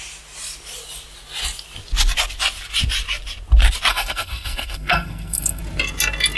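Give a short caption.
Hand rubbing and scrubbing on a leather covering.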